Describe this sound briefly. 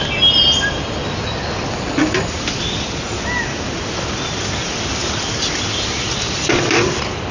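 Birds chirping over steady outdoor background noise, broken by a few sharp clinks and knocks of a metal spoon and dishes against a ceramic bowl.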